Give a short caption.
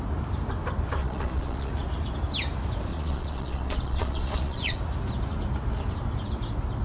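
Hens dust bathing, faintly rustling and flicking dry sand with their wings.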